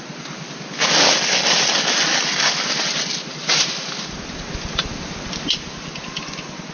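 Camp-cooking handling noises: a brief rustle, then a few sharp clicks and clinks, the last pair as metal tongs touch the hanging pot. A low rumble sets in about halfway.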